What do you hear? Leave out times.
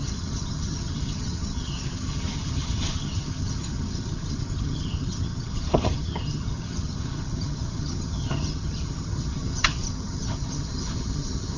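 Summer outdoor ambience: a steady drone of insects over a low rumble.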